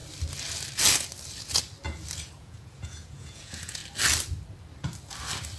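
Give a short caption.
Bare hands squeezing and pressing a moist mix of desiccated coconut and sweetened condensed milk on a ceramic plate.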